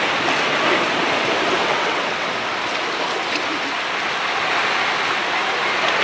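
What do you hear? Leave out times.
Storm surf breaking and washing over the rocky shore: a steady rushing wash that swells and eases gently.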